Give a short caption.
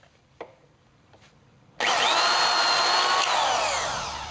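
Electric drill turning a Time-Sert counterbore bit into a stripped bolt hole in a scooter engine case, cutting the seat for a thread insert.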